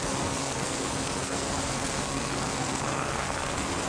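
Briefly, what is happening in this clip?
Small model-airplane engine and propeller running steadily in flight, heard close up from a camera mounted beside it, with wind noise.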